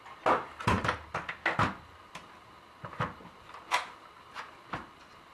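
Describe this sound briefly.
Irregular sharp clicks and knocks of polymer and metal rifle parts as an IWI Tavor is handled and put back together around its charging handle and top rail.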